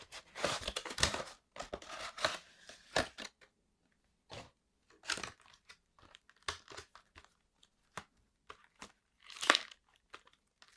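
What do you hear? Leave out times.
Retail packaging being opened: a cardboard box flap pulled open and a clear plastic blister tray slid out against the card, with dense rustling and scraping.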